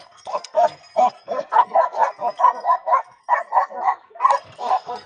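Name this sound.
dog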